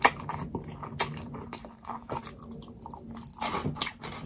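A person slurping and chewing a mouthful of spicy Korean fire noodles: a run of short wet smacks and clicks from the mouth.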